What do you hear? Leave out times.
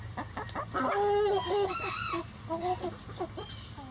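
Hens clucking and calling on and off.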